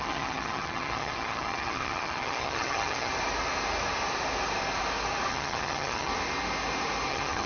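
Handheld hair dryer running steadily, blowing hot air over foil-wrapped hair to speed up the bleach's lift.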